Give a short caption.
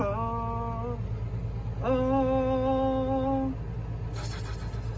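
Tractor engine running steadily, heard from inside the cab.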